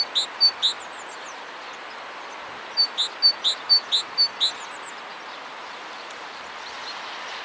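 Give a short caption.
Great tit singing.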